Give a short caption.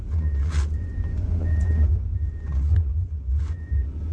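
Komatsu PC200 excavator's diesel engine running with a steady low drone, heard from inside the cab.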